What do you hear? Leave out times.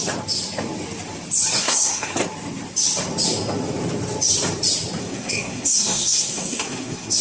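Automatic glove packing machine running.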